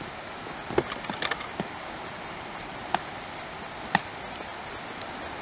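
Steady rushing of a fast-flowing river in the background, with a few light clicks and taps as a beetroot is peeled and handled over a table with a knife and grater.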